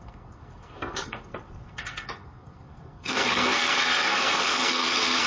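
A few light clicks and knocks of tools being handled, then, about halfway in, a cordless power tool runs steadily for about three seconds, spinning the 17 mm castle nut off the upper ball joint stud.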